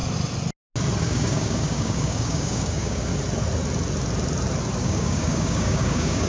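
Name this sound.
ambient noise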